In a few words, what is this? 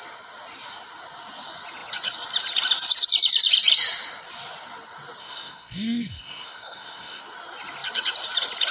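bird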